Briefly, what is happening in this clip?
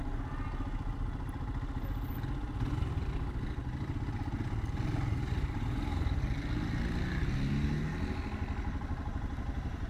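Royal Enfield Himalayan's single-cylinder engine running at low speed.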